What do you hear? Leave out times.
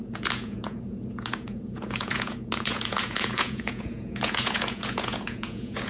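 Plastic snack wrappers crinkling as the packets are handled and pulled from a box. The crackles come irregularly in clusters, with short pauses between them.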